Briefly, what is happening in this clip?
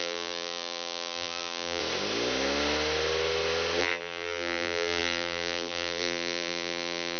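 Toyota AE86's 4A-GE four-cylinder engine revved repeatedly with the car standing still, heard right at the Varex Rocket muffler's tailpipe: a series of throttle blips, each rising quickly and falling back toward idle, some in quick succession, with longer idle stretches between groups.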